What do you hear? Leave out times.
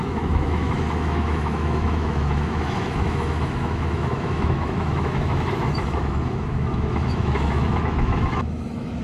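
Heavy earthmoving machinery, a bulldozer and dump trucks, working with their diesel engines running loud and steady.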